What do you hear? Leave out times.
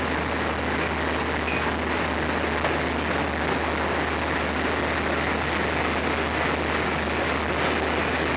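Diesel locomotive engine running steadily with a low drone as the locomotive eases up to a coach for coupling.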